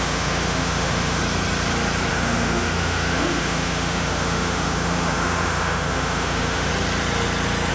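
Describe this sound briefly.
A pressure washer running steadily: a small-engine drone under the hiss of the water jet blasting grime off the boat's hull.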